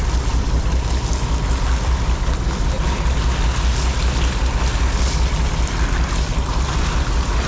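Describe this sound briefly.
Steady low rumble of wind buffeting the microphone on an open fishing boat, with the hiss of sea water washing along the hull as the net is paid out over the side.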